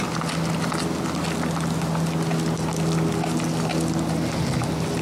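German shepherd gnawing and chewing a chunk of raw green tripe: faint, irregular wet clicks and smacks of teeth and jaws, over a steady low hum.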